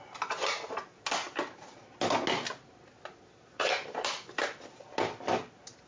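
Hard plastic ink pad cases being snapped shut and set down on the table: a string of sharp plastic clacks and clicks, irregularly spaced, some in quick pairs.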